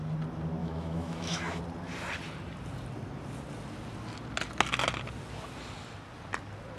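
Cats crunching dry kibble from a plastic tub: scattered crunches and rustles, with a cluster of sharp clicks about four and a half to five seconds in and one more near the end.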